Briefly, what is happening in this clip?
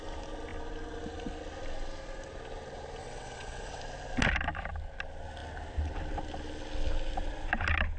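Water heard through a GoPro's waterproof housing.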